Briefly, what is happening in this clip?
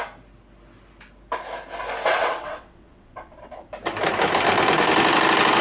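Domestic electric sewing machine stitching polar fleece. After a short click and a brief burst of noise.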